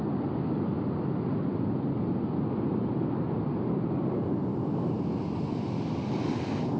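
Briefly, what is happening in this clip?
Ocean surf breaking and washing along the shore, with wind rumbling on the microphone: a loud, steady rush that swells and eases a few times.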